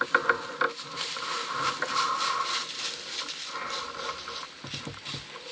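Handling noise from a camera in a waterproof case mounted on a crossbow: irregular rustling, rubbing and small knocks as the bow is shifted, with every movement amplified through the case.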